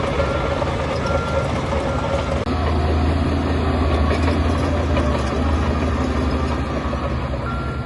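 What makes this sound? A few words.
reversing alarm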